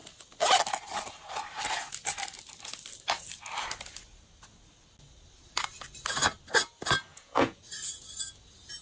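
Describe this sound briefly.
Dry plastic sequins, sprinkles and confetti toppings shaken out and scattered onto slime, in several separate bursts of rattling and rustling with quiet gaps between.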